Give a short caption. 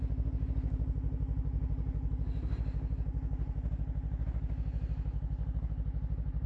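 Snowmobile engine running steadily while towing a homemade tyre-roller ski-trail groomer through snow.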